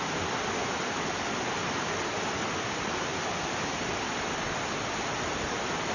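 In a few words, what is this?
waterfall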